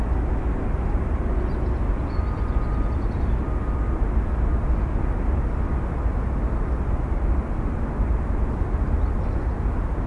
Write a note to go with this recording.
up on the city, it seems like all the noise is coming there, car traffic, factories, a few winter birds across the recording. PCM-M10, SP-TFB-2, binaural.